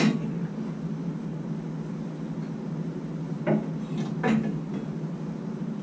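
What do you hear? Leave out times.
Irregular metal clinks and knocks of a Jeep TJ's front sway bar and its bushing bracket being worked into place by hand.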